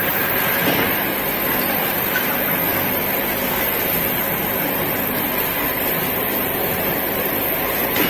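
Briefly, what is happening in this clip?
Eye-drop bottle washing, filling and capping line running: a steady, even machine noise with a thin high whine above it.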